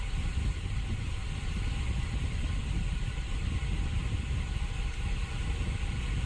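Loud, steady wind rumble on the microphone from riding a road bike hard, with a rushing noise above it.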